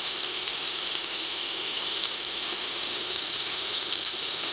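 Beef steak with carrots, green beans and garlic sizzling in olive oil in a frying pan, a steady hiss. A few light clicks come from the tongs as they push the vegetables around the pan.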